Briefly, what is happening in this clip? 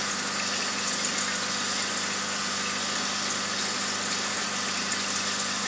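Steady electric hum of a saltwater aquarium's pump, a low hum with an even hiss of moving water over it, unchanging throughout.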